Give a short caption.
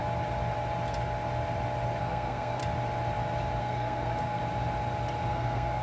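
Steady machinery drone with several held humming tones, from equipment running in a ship's machinery space. A few faint metallic clicks come from brass valve fittings on a refrigeration compressor being handled.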